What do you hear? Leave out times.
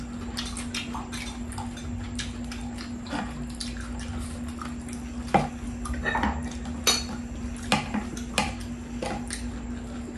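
Metal tongs clicking and scraping against ceramic plates and an electric griddle pan, mixed with chewing of saucy food, in scattered sharp clicks over a steady low hum.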